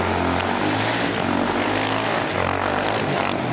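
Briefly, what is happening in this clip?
Suzuki 400 quad's single-cylinder engine running as it is ridden, its pitch rising and falling again and again with the throttle.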